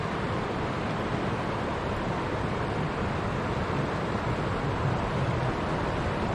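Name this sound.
river rapids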